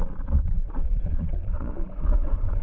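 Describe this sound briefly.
Underwater sound picked up by a camera in a waterproof housing on a speargun: a muffled rush of water and bubbling with a low rumble, broken by many knocks and clicks as the gun and the speared grouper move.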